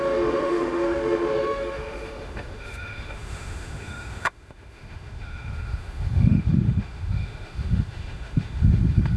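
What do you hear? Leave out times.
Southern Railway No. 401 steam locomotive's chime whistle sounding a steady chord of several notes.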